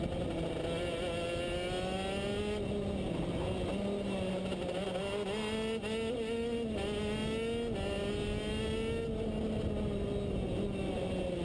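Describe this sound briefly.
Two-stroke racing kart engine heard onboard at speed. Its pitch climbs under full throttle and drops off again for each corner, over and over.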